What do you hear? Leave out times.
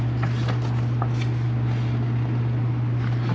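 Pages of a glossy paper instruction booklet being turned and handled, with light rustling and flicking, over a steady low electrical hum.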